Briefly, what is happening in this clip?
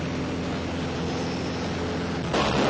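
A light aircraft's engine drones steadily inside the cabin.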